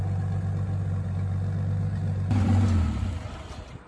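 A vehicle engine running with a steady low hum. About two and a half seconds in it swells louder with a brief rising tone, then fades away.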